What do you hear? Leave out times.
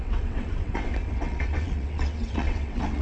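Passenger train coaches rolling past close by: the wheels click steadily over the rail joints in a clickety-clack over a low rumble.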